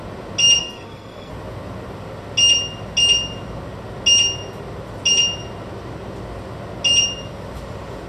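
Touch controls of a glass-top electric hob beeping as a finger presses them: six short beeps of one pitch at irregular spacing.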